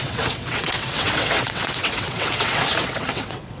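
Protective wrapping crinkling and rustling in irregular crackles as it is pulled off a new camera, dying down shortly before the end.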